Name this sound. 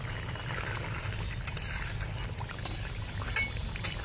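cooking pot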